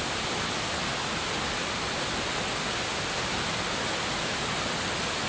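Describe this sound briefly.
Chōshi Ōtaki waterfall on the Oirase Stream: a steady, unbroken rush of water falling over rock and splashing into its pool.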